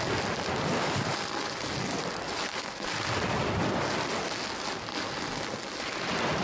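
Surf washing up a sandy beach: a steady hiss of foaming water that swells and eases every few seconds.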